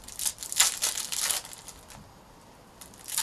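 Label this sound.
card pack wrapper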